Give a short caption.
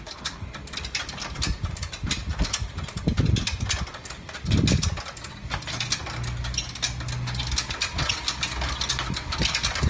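Neptunus net-mounting machine running, its mechanism clicking rapidly as it mounts netting onto a rope.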